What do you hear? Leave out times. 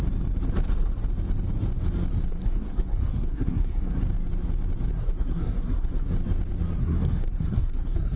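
Car engine running and tyres rumbling on a gravel road, heard from inside the cabin while driving.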